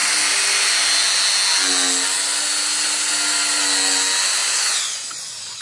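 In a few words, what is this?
jigsaw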